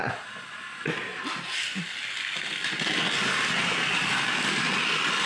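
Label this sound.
toy car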